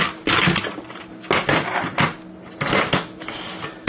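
Drawing supplies being handled on a desk: a quick, uneven series of short clatters, knocks and rustles, about six in four seconds.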